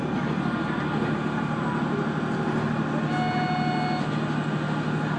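KiHa 120 diesel railcar running along the line, heard from inside the car: a steady engine drone with wheel and rail noise. A brief steady high tone sounds about three and a half seconds in.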